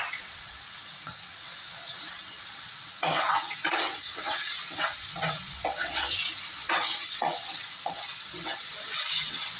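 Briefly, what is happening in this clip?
Potato pieces frying in oil in a non-stick wok, a steady sizzle, while a steel ladle stirs them and clicks and scrapes against the pan.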